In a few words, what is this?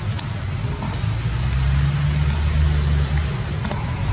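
insect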